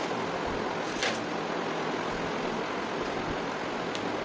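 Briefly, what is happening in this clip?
Plywood pieces being handled on a wooden worktable: scattered knocks and short scrapes as boards are set down and slid.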